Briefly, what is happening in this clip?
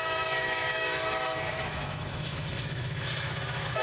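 Wheeling & Lake Erie freight diesel locomotives sounding their multi-note air horn: a long blast, a short toot.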